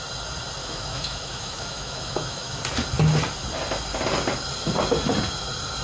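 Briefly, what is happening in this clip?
A handful of short knocks and clicks from kitchen items being handled and set down.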